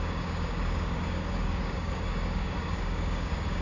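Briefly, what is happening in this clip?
Diesel multiple unit running with a steady low engine rumble and hum.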